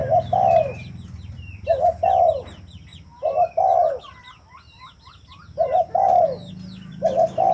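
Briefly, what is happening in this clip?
Spotted dove cooing over and over.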